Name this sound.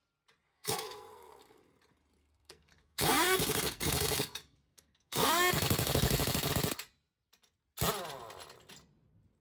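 impact wrench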